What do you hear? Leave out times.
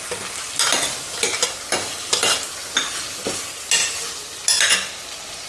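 Raw prawns sizzling in hot masala in a stainless steel pot, with a steel spoon scraping and clinking against the pot in irregular bursts as they are stirred in.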